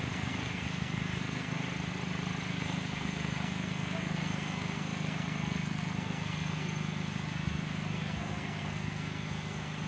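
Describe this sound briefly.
An engine runs at a steady low hum throughout, without revving or changing pitch.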